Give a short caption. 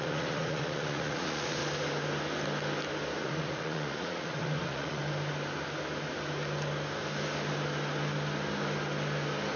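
KONE passenger lift running in its shaft: a steady low motor hum.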